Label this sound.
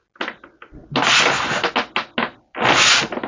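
drumhead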